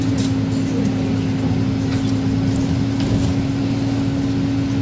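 City bus heard from inside the passenger cabin, its drive running with a steady drone and one even humming tone, and a few faint rattles from the body.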